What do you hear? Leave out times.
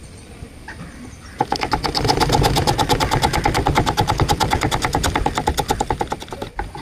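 Kitchen knife chopping garlic on a wooden cutting board: long runs of fast, sharp taps of the blade on the board, broken by short pauses.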